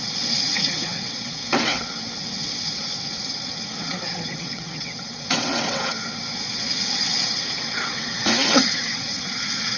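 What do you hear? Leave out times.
Steady rushing of wind and flowing water, heard through a TV speaker, with four short, sudden louder swells.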